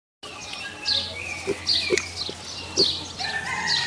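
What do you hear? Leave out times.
Birds chirping over and over, with short low grunts from two black piglets rooting in the grass.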